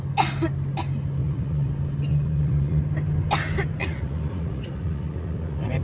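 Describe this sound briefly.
Car engine and road noise heard from inside the cabin while driving.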